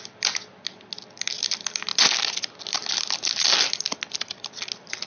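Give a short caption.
The foil wrapper of a sealed 1994-95 Topps Finest basketball card pack crinkling and tearing as it is opened by hand. It starts as scattered crackles.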